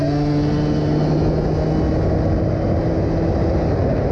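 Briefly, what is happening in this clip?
Yamaha RX two-stroke single-cylinder motorcycle engine running at speed on a top-speed run.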